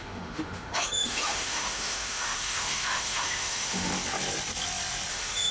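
Kitchen tap running into a sink for about four and a half seconds, starting about half a second in and cut off abruptly near the end, with a few sharp dish clinks around it as dishes are washed.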